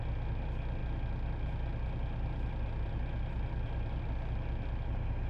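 Straight-piped Caterpillar 3406 inline-six diesel idling steadily, heard from inside the Kenworth W900's cab.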